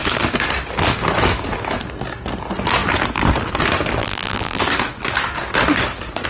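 Paper and plastic packaging from a trading-card box crinkling and rustling as it is handled and a folded paper sheet is opened out, in irregular crackles.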